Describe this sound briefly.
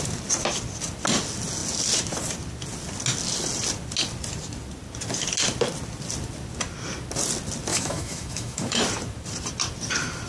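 Plastic wrap crinkling and crackling as a hand roller is run over it and hands press it down onto wet paint.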